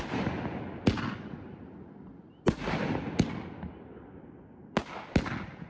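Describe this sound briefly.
A 16-shot consumer firework cake, Wizard Fireworks' ProLine Brocade Crown with Color Falling Leaves, firing shot after shot.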